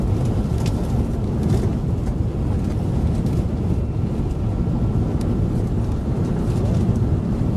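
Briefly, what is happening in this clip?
Steady roar inside an Airbus A380's cabin in flight: the jet engines and the rush of air, mostly low in pitch.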